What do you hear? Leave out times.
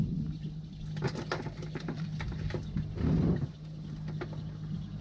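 Steady low hum of a fishing boat's engine running at idle.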